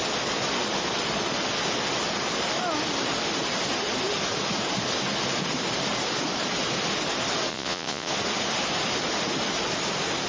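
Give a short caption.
Loud, steady rush of a muddy flash-flood torrent pouring down a steep, stepped street.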